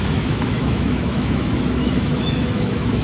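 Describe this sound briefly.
Steady outdoor background noise, a low rumble with a hiss above it.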